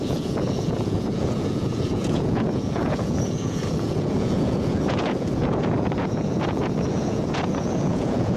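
Strong rear-flank-downdraft winds from a tornadic supercell blasting across the microphone: a loud, steady rumble with a few short, sharper hits.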